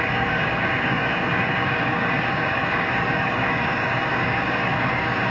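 Steady diesel engine sound from the MTH Proto-Sound 2 sound system of an American Flyer Alco model diesel, together with the locomotive crawling slowly along the track.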